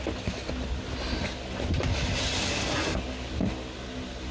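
Cardboard box being opened by hand: scattered light knocks and handling, a scraping slide of cardboard about two seconds in that lasts about a second, then a sharp knock.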